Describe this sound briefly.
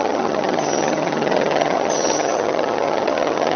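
Two ATV engines running steadily and loudly, with a few short high chirps over the top.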